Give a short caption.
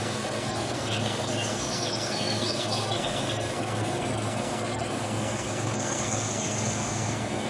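Small engine running steadily at an even speed, with birds chirping now and then over it.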